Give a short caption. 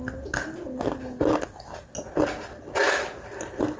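Clay pieces coated in wet clay paste being bitten and chewed: a run of sharp, irregular crunches with short pauses between bites.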